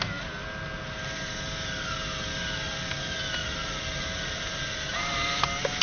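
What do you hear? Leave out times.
Instax Mini Link printer whirring steadily as its motor feeds an instax mini print out of the top slot. The whir shifts pitch with a few clicks.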